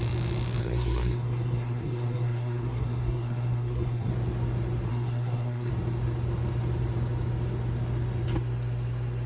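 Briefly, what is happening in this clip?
Mr. Heater Big Maxx MHU50 gas unit heater: its combustion air blower hums steadily.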